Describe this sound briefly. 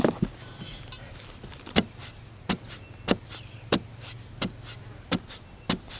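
Steel digging bar with a flat blade jabbed into hard sandy earth to cut out a small pit.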